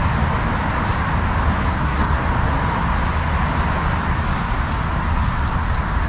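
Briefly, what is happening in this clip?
Steady, high-pitched chorus of insects chirring, with a low rumble underneath.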